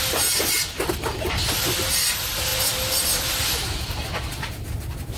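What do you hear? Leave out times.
Wet sand-cement mortar being scraped and spread with a trowel, a rough rubbing, rasping sound with scattered knocks.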